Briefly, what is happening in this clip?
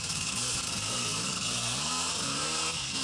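Gas Gas EC 250 two-stroke enduro motorcycle ridden over a dirt trail, its engine revving up and down without pause as the throttle is worked.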